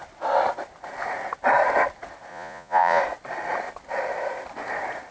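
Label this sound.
breathing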